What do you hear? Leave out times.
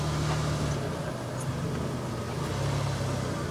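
Toyota Tacoma pickup's engine pulling at low speed as the truck crawls over slickrock.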